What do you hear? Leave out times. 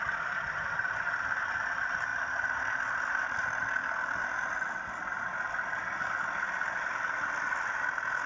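DCC sound decoder in a model Class 37 diesel locomotive playing a recorded English Electric V12 diesel engine under power, through the model's small onboard speaker.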